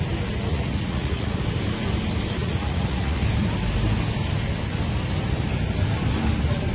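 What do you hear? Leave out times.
Steady city street noise: a continuous low traffic rumble with no distinct events.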